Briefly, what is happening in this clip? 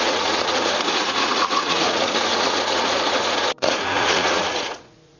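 Electric mini chopper (hand-blender motor on a chopper bowl) whirring as it purees basil, garlic and sunflower seeds with olive oil into a smooth sauce.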